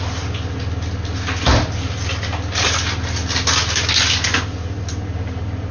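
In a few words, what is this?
plastic wrapper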